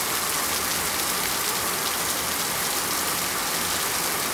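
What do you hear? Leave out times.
Heavy rain falling steadily, an even hiss.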